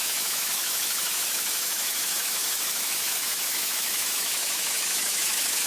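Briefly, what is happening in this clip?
Wright Brothers No. 20 four-cylinder aero engine, built in 1910, running loud and steady.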